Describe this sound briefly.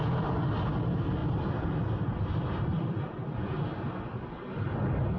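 Jet engines of an Airbus A320-family airliner climbing away overhead: a loud, steady low rumble with a rushing roar on top.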